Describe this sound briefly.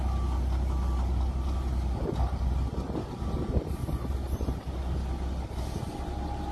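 Mack MR front-loader garbage truck's diesel engine running as it creeps up to a dumpster.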